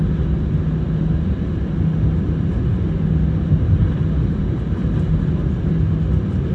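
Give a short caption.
Steady drone of an Airbus A320's engines and airframe heard from inside the cabin while the plane taxis, with a low steady hum and no change in power.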